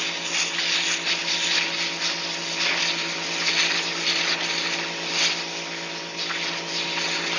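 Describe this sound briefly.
A single sharp knock.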